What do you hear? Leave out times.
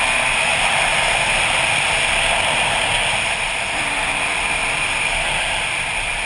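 Yamaha IT200 two-stroke dirt bike riding along a dirt road, its engine blended with rushing wind noise on a helmet camera.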